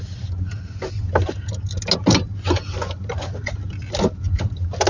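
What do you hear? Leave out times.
Irregular clicks, knocks and scrapes of plastic parts as the blower motor and its squirrel-cage fan are worked by hand out of a cramped A/C blower housing of a Komatsu PC400 excavator. A steady low hum runs underneath.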